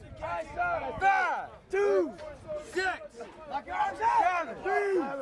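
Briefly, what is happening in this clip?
Several men shouting in short, loud, overlapping yells, one after another: recruits and instructors bellowing pull-up counts and commands.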